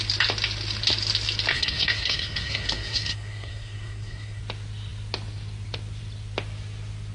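Water running from a street pump's spout into a bucket, splashing, cutting off about three and a half seconds in. After that come faint, evenly spaced footsteps, about one every two-thirds of a second.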